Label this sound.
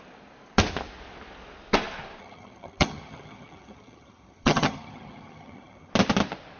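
fireworks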